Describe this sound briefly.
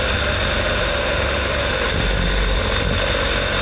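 Light aircraft's engine and propeller droning steadily in flight, with a gusty low rumble of wind buffeting the microphone.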